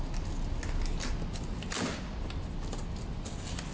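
Scattered rustles and clicks of packaging being handled, over a steady low rumble of background noise, with one louder crackle about two seconds in.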